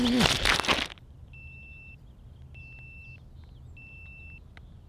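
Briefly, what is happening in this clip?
FPV quadcopter's electric motors whining at speed.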